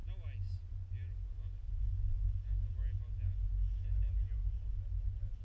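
Wind buffeting a camera microphone on an open chairlift: a steady low rumble that drops away near the end.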